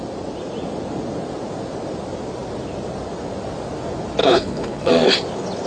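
Steady hiss of an old film soundtrack, broken near the end by two short vocal sounds from a person, about half a second apart.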